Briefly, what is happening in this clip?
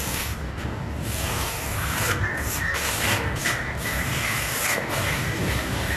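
Hand plastering tool scraping and rubbing across fresh plaster in repeated strokes, with brief pauses between strokes, as the wall surface is smoothed.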